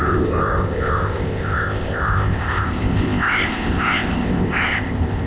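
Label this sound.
crow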